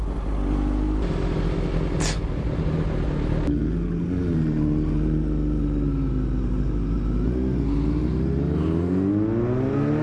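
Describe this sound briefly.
Kawasaki inline-four sportbike engines heard from the rider's seat, accelerating hard through the gears. The engine pitch climbs and falls back at each upshift several times, under a steady rush of wind noise.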